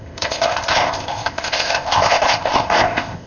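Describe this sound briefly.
Flat metal skimmer scraping and clinking against the inside of a metal pot while scooping out cooked rice.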